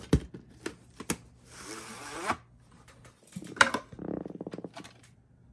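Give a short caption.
A VHS tape being handled in the hand: scattered clicks and taps of the plastic cassette and its cardboard sleeve.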